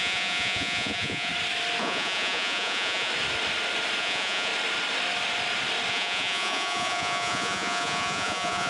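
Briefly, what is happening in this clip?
Donaris swing blade sawmill's circular blade running and cutting along a pine log: a loud, steady whine over the noise of the cut.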